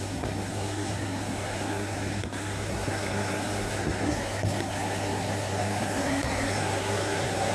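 Steady hum and rush at a gas cooktop where a large clay pot is boiling on a lit burner. A few sharp clicks and taps come through it, the loudest about four and a half seconds in.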